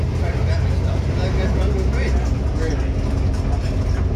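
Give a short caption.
Volvo B7TL double-decker bus on the move, heard from inside: its diesel engine runs under load with a steady low drone, and the interior fittings rattle and click.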